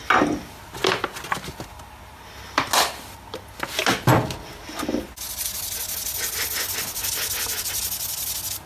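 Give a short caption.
Hand rubbing oil into a hardwood screwdriver handle.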